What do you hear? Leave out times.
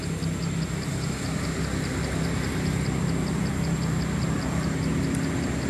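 Steady low hum of a running engine, growing slightly louder.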